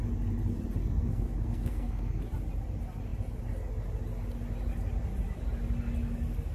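Low, steady engine rumble with a constant hum that drops out briefly a few times, with faint crowd chatter behind it.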